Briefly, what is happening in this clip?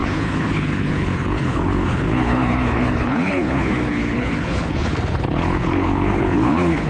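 Kawasaki KX dirt bike engine heard up close from the bike, revving hard and easing off over and over.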